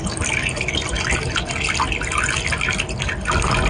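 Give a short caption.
Small white dog thirstily lapping water from a ceramic bowl.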